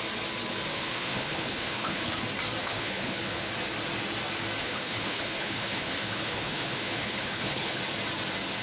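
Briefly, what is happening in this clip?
Refractory gunning nozzle spraying castable mix on a jet of compressed air: a loud, steady hiss that runs without a break, with a faint steady mechanical hum beneath it.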